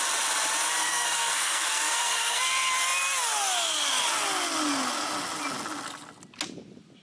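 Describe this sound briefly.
Echo 58-volt battery chainsaw cutting through a log: a steady electric whine over the rasp of the chain in the wood.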